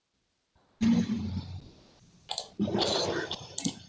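A few sharp clicks and brief rustling noise from a video-call microphone, starting suddenly after dead silence about a second in.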